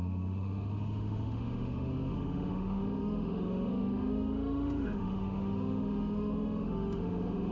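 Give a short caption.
A 1968 Dodge Charger's V8 running under way, its exhaust sealed with no leaks.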